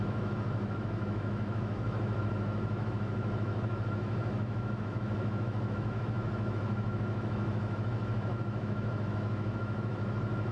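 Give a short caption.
Robin DR400 light aircraft's piston engine and propeller running steadily in cruise flight, heard from inside the cockpit as a loud, even drone with no change in pitch.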